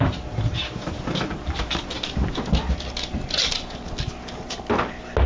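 Irregular light taps and clicks on hard surfaces, with a couple of louder knocks near the end.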